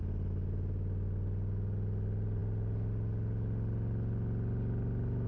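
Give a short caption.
1982 Chevrolet Camaro's engine and repaired exhaust heard from inside the cabin on the move: the engine note slowly rises in pitch as the car gathers speed.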